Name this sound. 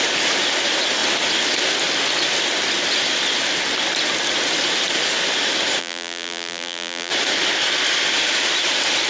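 rain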